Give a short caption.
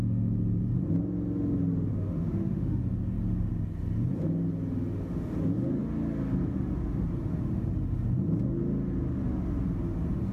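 The 6.2-litre V8 of a 2017 Ford F-250 with a true dual exhaust and Street Demon mufflers, heard from inside the cab while the truck is revved repeatedly in park. The pitch rises and falls with each rev, up to a little over 3,000 rpm, with a moderate tone inside.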